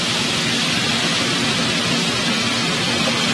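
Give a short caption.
Chicken pieces shallow-frying in butter and oil in a frying pan: a steady, even sizzle.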